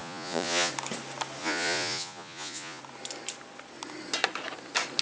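Handling noise: rustling and a scatter of light knocks and clicks as objects are moved around, with a cluster of clicks near the end. A low steady hum fades out about two seconds in.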